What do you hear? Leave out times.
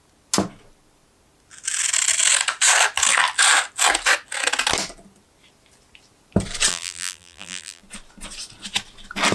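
Hand sanding of a small steel pocket-knife part with a hand-held abrasive: fast back-and-forth scrubbing of grit on metal. It starts as a few separate short strokes.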